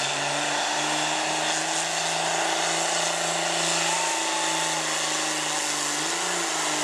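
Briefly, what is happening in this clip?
Diesel engine of a John Deere farm tractor under full load pulling a weight-transfer sled, running hard with heavy exhaust.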